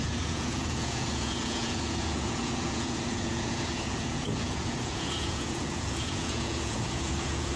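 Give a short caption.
Diesel commuter train pulling away from a station platform: a steady low rumble with faint wheel-on-rail clicks as it draws off.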